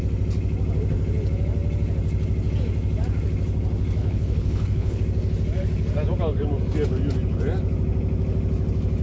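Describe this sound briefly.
Steady low drone of an idling engine, running evenly without change, with faint voices in the background and a couple of short knocks.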